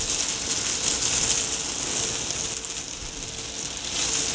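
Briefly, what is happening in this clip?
Breaded veal cutlets frying in butter and olive oil in a skillet.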